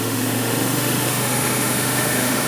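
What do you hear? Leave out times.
Four-wheeler (ATV) engine running steadily at low speed while it tows a log on a strap.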